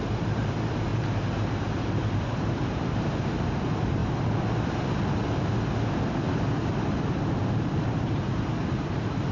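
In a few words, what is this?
engine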